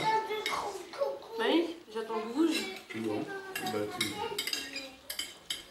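Forks and knives clinking and scraping on china plates during a meal, in many short irregular clinks, with table conversation mixed in.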